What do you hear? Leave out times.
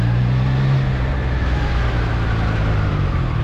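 Motorcycle engine running at road speed under steady wind rush.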